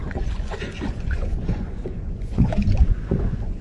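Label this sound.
fish splashing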